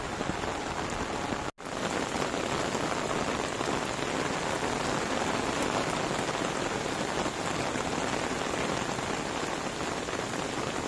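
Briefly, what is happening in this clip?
Heavy rain falling steadily on rice paddies, grass and a wet path, a dense even hiss.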